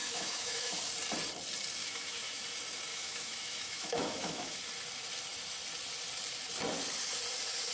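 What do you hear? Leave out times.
Bacon strips sizzling in a nonstick frying pan over a propane camp stove, a steady frying hiss broken by a few short knocks as more strips go in.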